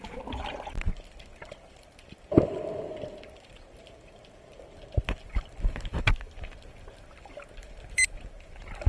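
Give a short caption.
Muffled underwater sound heard through a GoPro's waterproof housing.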